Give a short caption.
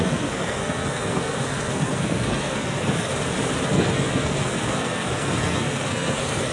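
A Claas combine harvester running steadily as it cuts and unloads grain, with the tractor pulling the grain trailer running alongside, together a dense, continuous drone.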